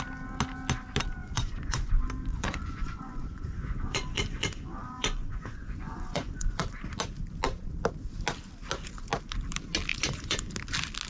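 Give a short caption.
Wood cooking fire crackling, with many sharp irregular pops.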